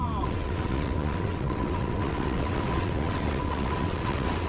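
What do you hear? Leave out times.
New York City subway train running across the Manhattan Bridge's steel span right beside the walkway: a loud, steady rumble.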